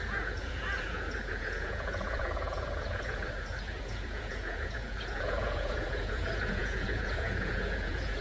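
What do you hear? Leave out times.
Frogs giving mating calls.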